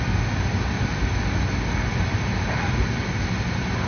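Steady roar of a glassblowing hot shop: the gas-fired glory hole burner and large floor fans running, with a deep rumble underneath and no change throughout.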